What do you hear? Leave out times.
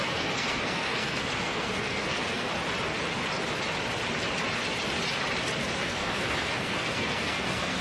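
Rounded river cobblestones flowing steadily down through an opening in a barge's hold floor: a continuous, dense clatter and rumble of stones knocking against each other.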